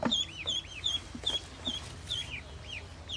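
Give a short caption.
Newly hatched ducklings peeping.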